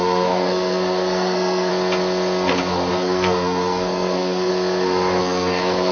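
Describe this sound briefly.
Motor-driven woodworking machine running steadily with a spinning cutter head, a constant pitched hum, with bursts of high hiss as the wooden pole is pressed against the cutter and shavings fly off.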